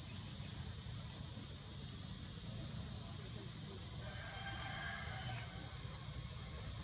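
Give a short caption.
Steady, unbroken high-pitched insect drone, with a low steady rumble underneath.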